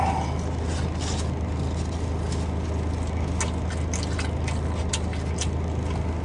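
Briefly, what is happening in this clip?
Close-up chewing of a burger, with small wet clicks and occasional crinkles of a paper wrapper, over a steady low hum inside a car cabin.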